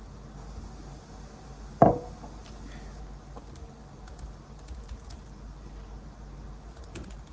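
A single sharp clank with a brief ring about one and a half seconds in, then a flurry of light, quick clicks near the end, over a steady low hum.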